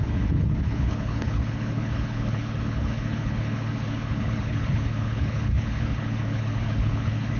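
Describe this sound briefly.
Steady low hum of an idling vehicle engine.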